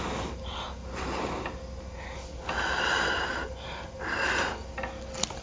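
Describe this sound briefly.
Repeated forceful blows of a person's breath across wet acrylic paint on a canvas, pushing the paint outward in a Dutch pour. The blows come one after another with short pauses between them.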